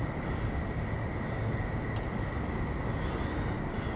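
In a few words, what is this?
alarm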